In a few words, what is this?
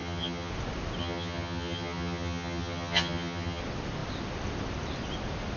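baseball bat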